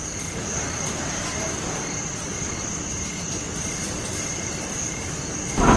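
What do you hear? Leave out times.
Savanna sound bed of insects chirping steadily at a high pitch.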